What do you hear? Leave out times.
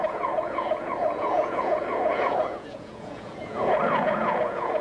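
Siren sounding in a fast yelp pattern.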